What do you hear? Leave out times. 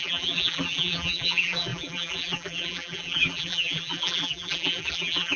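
A large flock of Khaki Campbell ducklings peeping without pause, many short high calls overlapping into a continuous chorus.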